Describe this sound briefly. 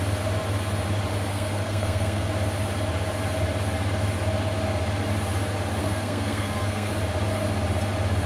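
CNC roll bending machine running steadily, its driven rollers feeding a tube through and bending it into a spiral heat-exchanger coil.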